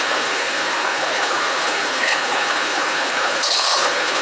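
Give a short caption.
Steady roar of a commercial gas wok range, with water boiling hard in the wok as cauliflower and carrots blanch.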